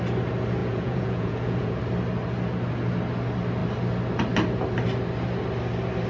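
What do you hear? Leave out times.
Steady hum of a rolled-ice-cream machine's refrigerated cold plate, with a steel spatula scraping frozen ice cream into rolls on the steel pan.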